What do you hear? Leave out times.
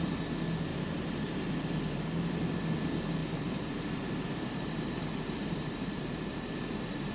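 Volvo FH truck's diesel engine and road noise heard inside the cab while driving, a steady hum that rises and falls slightly.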